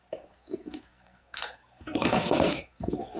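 A cardboard box being opened by hand. A few light clicks and scrapes come first, then a sharp rip near the middle, followed by about a second of tearing and rustling of cardboard, tape and paper.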